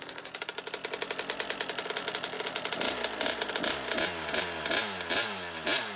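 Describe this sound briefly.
KTM 50's small two-stroke engine warming up: a steady idle.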